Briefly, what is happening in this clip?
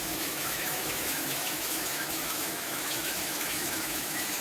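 Steady rain falling, an even hiss of water with scattered drips, growing a little louder.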